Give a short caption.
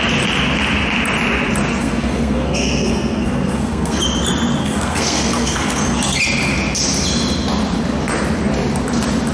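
Table tennis balls bouncing on tables and striking bats, heard as irregular sharp clicks and short high pings, over background voices and the steady noise of a large sports hall.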